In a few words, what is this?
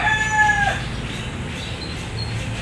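rooster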